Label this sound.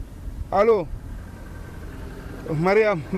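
laughter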